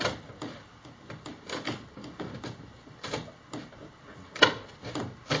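Irregular clicks and sharp cracks of a hand tool trimming along the edge of a cured fiberglass kayak shell, with a few louder snaps, the loudest about four and a half seconds in.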